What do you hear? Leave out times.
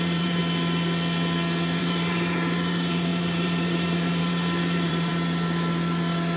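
Electric pulverizer mill running at a constant speed while grinding dried moringa leaves into powder, a loud, steady motor hum that does not change.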